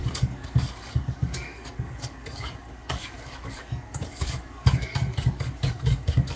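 A spoon stirring a butter, brown sugar, cinnamon and flour topping in a stainless steel bowl: irregular scraping and knocking of the spoon against the metal, with a sharp knock right at the start.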